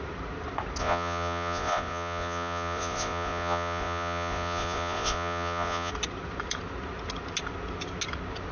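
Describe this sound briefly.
Small metallic clicks and taps of an antique boot pistol's lock parts and a steel screwdriver being worked by hand, scattered and irregular.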